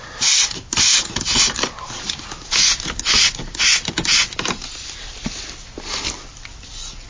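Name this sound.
spray bottle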